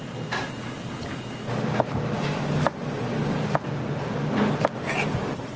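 Chef's knife slicing a lemon on a cutting board, the blade tapping the board four times about a second apart.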